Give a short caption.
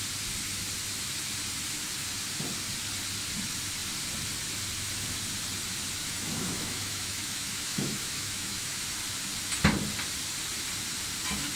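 Steady sizzling hiss of a welding arc as stainless-steel support rods are welded to a mixer's shaft collar, broken by a few short metallic knocks.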